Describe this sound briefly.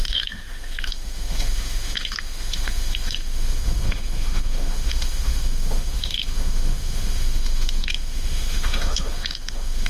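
Underwater noise picked up by an action camera in its waterproof housing beside a boat hull: a steady low rumble of moving water, with scattered crackling and clicking of bubbles that comes in clusters.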